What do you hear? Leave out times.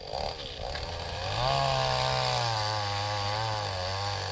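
Two-stroke chainsaw cutting into a tree, its engine note wavering up and down under load.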